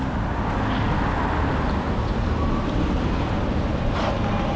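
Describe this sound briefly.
Steady low rumble of road traffic and outdoor noise.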